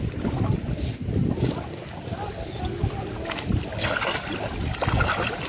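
Wind buffeting the microphone in an uneven low rumble, with feet on wet mud; from about four seconds in, a brighter splashing as bare feet wade into shallow river water.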